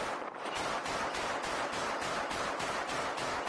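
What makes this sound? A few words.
chain gun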